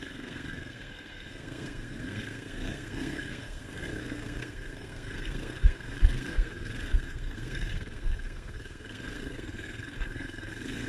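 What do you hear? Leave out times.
Suzuki DR350's single-cylinder four-stroke engine being ridden off-road.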